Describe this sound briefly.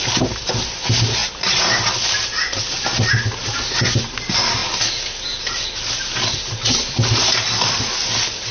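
Hands kneading a stiff biscoito de queijo dough of cheese and manioc starch (polvilho) in a metal bowl. The dough rubs and presses against the bowl, with about six dull irregular thumps as it is pushed down into the bowl.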